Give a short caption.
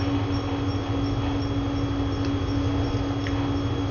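Room tone.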